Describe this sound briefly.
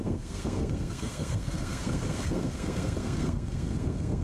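Wind rushing over the camera microphone of a Rusi SSV200 motorcycle riding at road speed, a loud, steady rumble, with the bike's engine running underneath.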